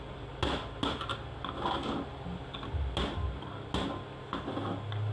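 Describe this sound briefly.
Hammer striking a screwdriver to drive a part into a 68RFE automatic transmission clutch drum: dozens of sharp taps in irregular runs and pauses, some ringing briefly.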